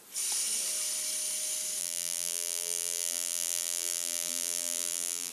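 Surgical power drill running steadily at high speed, driving a Kirschner wire (K-wire) across the fracture to fix it. It starts just under half a second in, keeps one steady tone, and stops shortly before the end.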